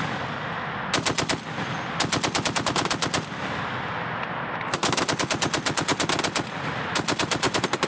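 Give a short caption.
Belt-fed machine guns, among them an M2 Browning .50 caliber heavy machine gun, firing repeated short bursts of rapid shots.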